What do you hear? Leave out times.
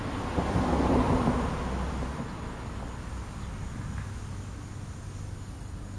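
Road traffic: a steady low hum.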